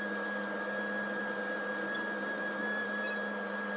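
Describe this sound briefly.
John Deere tractor running steadily, heard from inside its closed cab.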